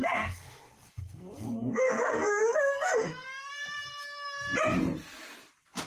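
A dog howling: a short yelp at the start, rising whines, then one long howl that holds a steady pitch from about two seconds in until nearly five seconds, cut off by a short harsh bark.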